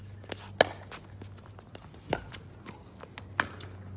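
Pickleball rally: sharp pops of paddles striking the plastic ball and the ball bouncing on the hard court, four loud hits spaced about a second or so apart with fainter knocks between. A low steady hum runs underneath.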